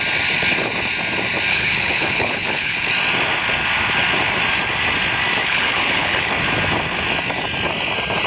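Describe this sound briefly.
Twin Otter's two Pratt & Whitney PT6A turboprop engines running on the ground.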